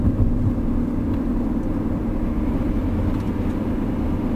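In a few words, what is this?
car engine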